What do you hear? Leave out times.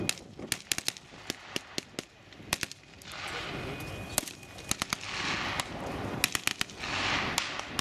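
Small-arms gunfire: many sharp shots from rifles and automatic weapons, some single, others in rapid bursts that overlap.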